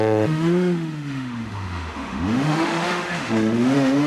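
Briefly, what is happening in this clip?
Small four-cylinder rally cars, Peugeot 106s and a Renault Clio, taking a hairpin one after another. Each engine revs hard as the car accelerates away from the turn, its pitch climbing and dropping again with every gearshift.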